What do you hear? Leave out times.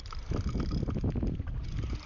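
Wind buffeting the microphone in uneven gusts over a low rumble.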